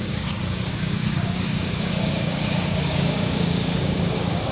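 A steady low engine hum with an even hiss above it, swelling slightly midway.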